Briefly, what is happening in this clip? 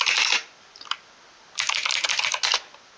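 Mechanical keyboard being typed on.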